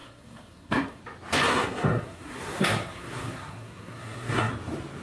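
MS3C-300TS evacuation stair chair being tipped over the top step and starting down carpeted stairs on its tracks: a string of about five dull knocks and clunks from the frame and tracks, spread over the seconds, over a steady low hum.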